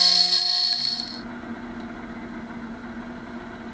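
Milling machine running with its end mill cutting aluminum angle: a steady whine with several fixed tones and a high hiss, which stops a little over a second in. A fainter, steady low hum carries on after it.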